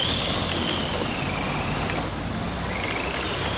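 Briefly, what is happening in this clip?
Electric drive motor and gears of an RC Ford F-150 6x6 truck whining as it drives on a dirt trail.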